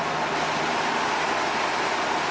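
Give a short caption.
Light aircraft's engine and propeller running steadily in flight, heard from inside the cabin as a constant drone mixed with wind noise.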